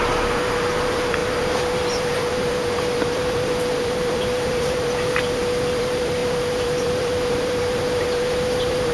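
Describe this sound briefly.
A steady, unchanging mid-pitched hum.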